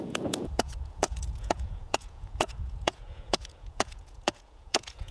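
Axe chopping wood: a steady run of sharp strikes, about two a second.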